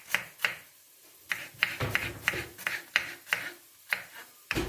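Kitchen knife chopping onions on a wooden cutting board: about a dozen sharp taps at an uneven pace, with a heavier thump near the end.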